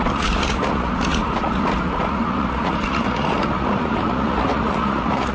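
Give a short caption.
Steady rumbling rolling and wind noise with a constant hum and many scattered small clicks and rattles, as heard from a microphone carried along a towpath.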